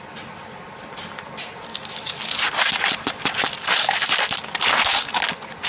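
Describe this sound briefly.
A dog eating off a paper plate: a quick, irregular run of crunching and crinkling clicks from its mouth against the plate.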